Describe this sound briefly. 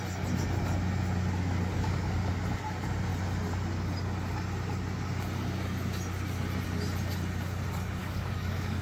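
Diesel engine of a heavy earthmoving machine running steadily at an even pitch, with a few faint clicks over the hum.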